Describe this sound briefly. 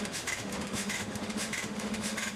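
Amanco 8 HP Mule Team hit-and-miss petrol stationary engine running unloaded, its flywheels spinning.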